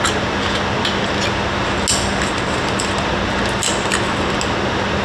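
Metal lid and screw band of a home-canned mason jar clicking as they are twisted and worked open by hand: a few short, sharp clicks, the loudest about one and a half seconds in.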